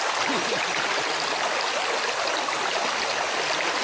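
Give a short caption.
Shallow river running fast over a pebble bed: a steady rush of water.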